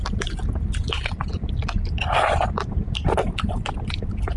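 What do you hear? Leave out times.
Close-miked eating: chewing and biting into pieces of chili-oil fish, with many short wet mouth clicks and smacks scattered throughout. A low steady hum runs underneath.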